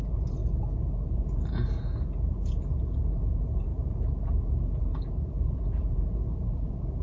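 Steady low rumble inside a parked car's cabin, with a soft breath about one and a half seconds in.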